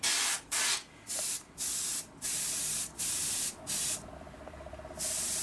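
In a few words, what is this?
airbrush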